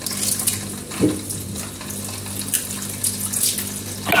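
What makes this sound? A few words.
water tap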